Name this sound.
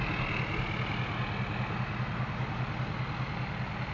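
truck engine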